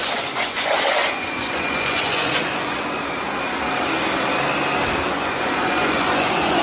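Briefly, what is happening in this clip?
Vacuum cleaner running steadily over carpet, its motor whine wavering and dipping in pitch.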